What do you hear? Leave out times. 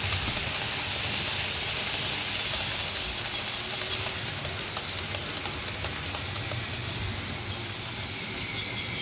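Model diesel locomotives running laps on the layout track, giving a steady whirring hiss of small electric motors and wheels on rails.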